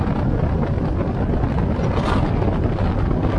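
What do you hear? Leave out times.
Cruiser motorcycle engine running steadily at cruising speed on the open road, with wind rushing over the microphone.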